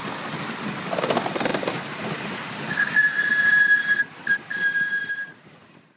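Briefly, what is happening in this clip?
5-inch gauge live steam model of an LNER Peppercorn A1 Pacific running along its track, with steady running noise.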